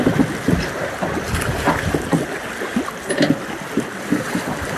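Water rushing and splashing along a sailboat's hull as it sails through chop, with irregular small splashes over a steady hiss and wind on the microphone.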